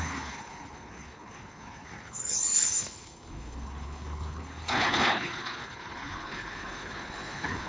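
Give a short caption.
Side-loader garbage truck's engine running and pulling away down the street, its pitch rising and falling as it drives.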